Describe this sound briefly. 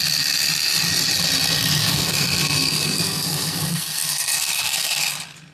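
Battery-powered TrackMaster 2 Hugo toy engine's small electric motor and gears running with a steady whir and a high whine, its propeller spinning.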